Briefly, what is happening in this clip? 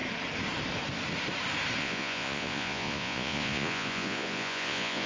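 Airbus A220-300's Pratt & Whitney PW1500G geared turbofan engines running at low taxi thrust as the airliner taxis past.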